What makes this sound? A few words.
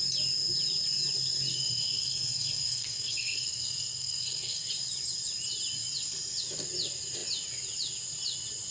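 insects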